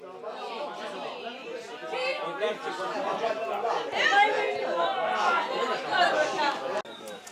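Several people talking over one another: overlapping chatter from spectators, getting louder in the middle and cut off abruptly about six and a half seconds in.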